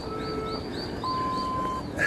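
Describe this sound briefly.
Outdoor birdsong.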